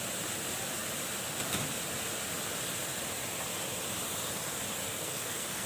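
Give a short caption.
A small waterfall pouring steadily into a pool, a constant rushing of water.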